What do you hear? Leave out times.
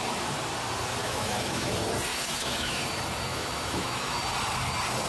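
Commercial upright vacuum cleaner running steadily as it is pushed over carpet, with a thin high motor whine that comes and goes.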